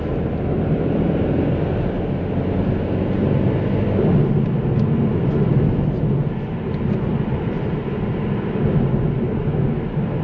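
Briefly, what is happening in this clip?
2024 Kia Ceed SW's 1.5 T-GDI turbocharged petrol engine heard from the cabin, with tyre and road noise, while the car is driven briskly. The engine note rises and falls with the revs.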